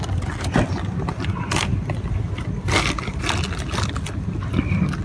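Rustling and light knocks of a handbag and its contents being handled, tissue and papers shuffled, with a sharp click about half a second in.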